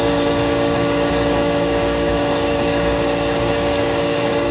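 Electric motor and fuel pump of a kidney-loop filter cart running steadily, circulating diesel through a water-absorbing filter and back into the tank: an even hum with several steady tones over a rushing background.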